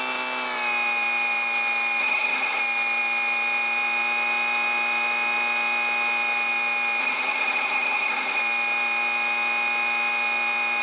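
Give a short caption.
The LoRyder aircraft's motor and propeller heard from the onboard camera.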